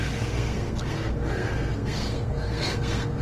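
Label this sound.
breathing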